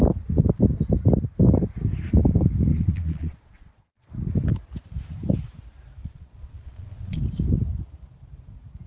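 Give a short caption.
Handling sounds of a folding stainless-steel mesh fire pit being put together: the mesh rustling as it is stretched, with knocks and clicks from the spring clips and metal leg tubes, coming in irregular bursts with short pauses.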